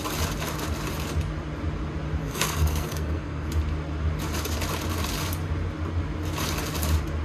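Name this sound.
cookie wrapper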